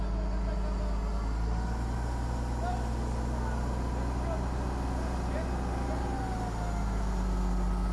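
Diesel engine of a truck-mounted hydraulic crane running steadily under load, powering the crane as it holds a suspended compact backhoe loader. The engine note grows a little stronger about six and a half seconds in.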